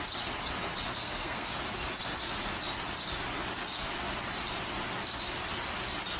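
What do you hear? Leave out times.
Small birds chirping repeatedly over a steady background hiss.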